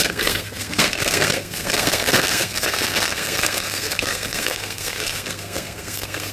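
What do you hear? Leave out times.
Newspaper being handled and crumpled, rustling in irregular bursts.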